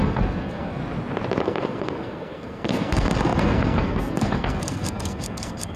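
Fireworks display: aerial shells bursting with booms, a big burst about two and a half seconds in, then a rapid run of crackling pops near the end.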